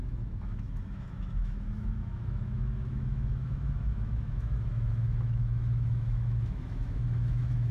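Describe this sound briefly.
Four-wheel-drive vehicle's engine running steadily at low speed as it crawls along a muddy track, heard from inside the cab as a low drone. Rain patters faintly on the body and windscreen.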